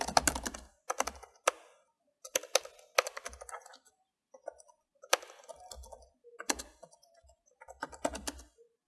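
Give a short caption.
Typing on a keyboard.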